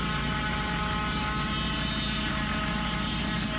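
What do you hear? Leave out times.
Lucas portable swing-blade sawmill: its petrol engine drives the circular blade through a blackbutt hardwood log with a loud, steady whine.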